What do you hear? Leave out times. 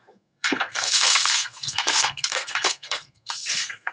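Objects and papers being moved about on a desk: a series of knocks, clicks and rustles.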